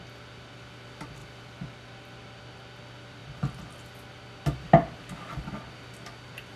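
Scattered small clicks and taps of pin bones being pulled from a sea bass fillet with fish-bone tweezers, the loudest pair about four and a half seconds in. A low steady hum runs underneath.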